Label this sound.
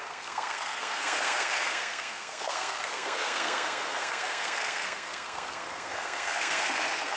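waves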